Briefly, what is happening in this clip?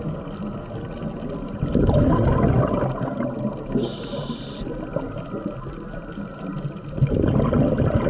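Scuba diver breathing through a regulator, heard underwater.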